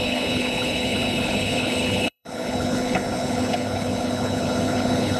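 Electric end mill sharpener running, its motor and grinding wheel giving a steady hum and whine, with a few faint ticks as the end mill holder is fitted into the grinding port. The sound cuts out completely for a moment about two seconds in.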